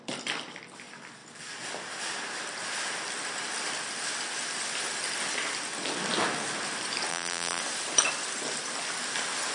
OUT OF ERA/Lille abandonned factory - OUT OF ERA/Granules & pipes
Playing with strange material in abandonned factory.